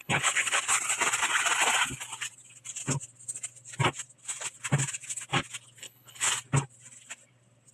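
Plastic noodle-seasoning sachet crinkling for about two seconds, then a handful of separate short taps and shakes as the seasoning is tipped onto a dry instant-noodle block in a plastic bowl.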